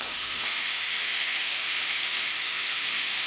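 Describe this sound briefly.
Cubed raw chicken breast dropped into a hot oiled skillet, setting off a loud sizzle that starts abruptly a moment in and holds steady. A few light clicks of a spatula stirring the chicken against the pan.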